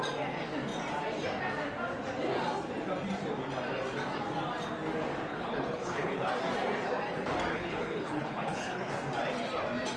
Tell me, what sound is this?
Soundscapes > Urban
Prague Restaurant - Pivovar U Medvídků
Prague, Pivovar, people, ambience, crowd, plates, czech, Medvidku, Restaurant